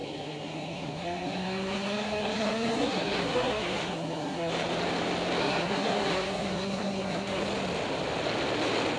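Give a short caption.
Motorcycle engine pulling away.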